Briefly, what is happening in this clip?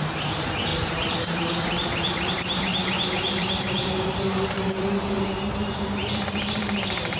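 Woodland ambience: repeated short, rapid chirping trills, high in pitch, over a quiet background.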